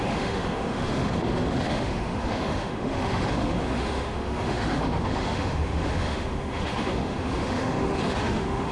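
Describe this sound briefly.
Train cars rolling past at a steady speed, their wheels clicking over the rail joints in an even clickety-clack rhythm over a continuous rumble.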